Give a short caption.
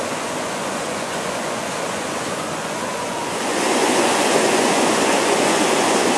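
Rushing water.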